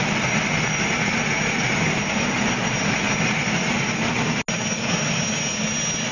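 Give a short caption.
Twin-turbine Puma-type helicopter running with its rotors turning: a steady turbine whine over rotor noise.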